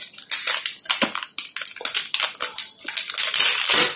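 Crinkling and crackling of a foil-lined tea bag sachet being torn open by hand and the tea bag pulled out: a run of irregular rustles, loudest a little after three and a half seconds in.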